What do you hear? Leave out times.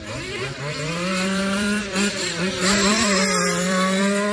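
Radio-controlled car engines, a 1:5 scale FG petrol two-stroke and a nitro engine, revving up and easing off over and over as the cars lap a cone course.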